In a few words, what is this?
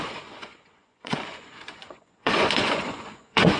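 wood chopping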